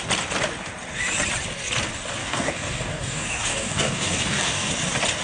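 Radio-controlled monster trucks running flat out on concrete: motors whining and tyres rolling, with a few sharp knocks as a truck comes down off a ramp.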